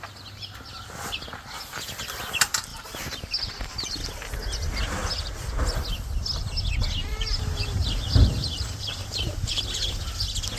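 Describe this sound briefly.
Chickens foraging, with scattered short chirps and clucks throughout.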